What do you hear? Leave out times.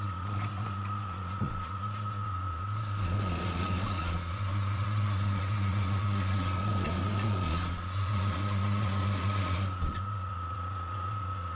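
Small metal lathe running steadily with a hum and a high whine, with scattered light clicks.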